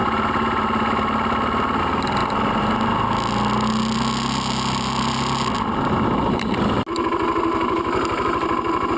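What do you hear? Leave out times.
Dirt bike engine running under way in first gear at low speed, heard from on the bike.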